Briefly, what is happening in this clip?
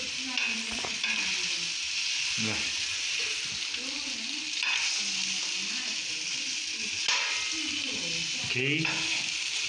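Meat sizzling as it sears in a non-stick frying pan, being seared for chhoila, with a metal spoon scraping and knocking against the pan as the pieces are stirred and turned.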